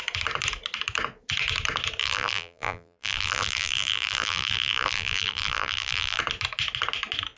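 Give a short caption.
Fast typing on a Mode SixtyFive custom mechanical keyboard fitted with lubed, filmed Husky Pie switches, a POM half plate and PBT keycaps: a dense, steady run of keystrokes broken by a few short pauses.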